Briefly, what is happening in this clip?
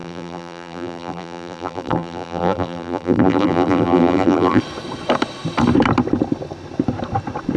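A scuba diver's regulator breathing underwater.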